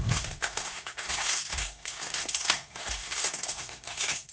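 Plastic wrapper of a digestive biscuit packet crinkling and crackling as it is handled and torn open, with a few dull low thumps in between.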